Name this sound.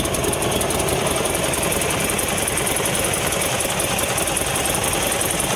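motorcycle engine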